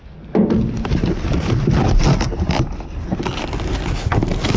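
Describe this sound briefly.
Plastic bags and bubble wrap rustling and crinkling as a cardboard box is pulled about among them.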